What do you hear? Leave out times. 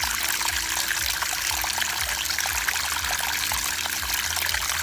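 Steady splashing and trickling of pond water, with a dense scatter of small splashes, as a packed crowd of koi churns and gulps at the surface.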